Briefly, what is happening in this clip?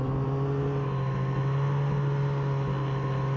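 Two-stroke snowmobile engine running at a steady cruising speed, heard from on board the sled.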